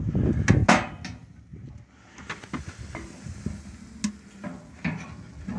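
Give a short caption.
Irregular clanks and knocks of steel as the firebox door and latch of a homemade smoker are handled, a few of them sharper and louder.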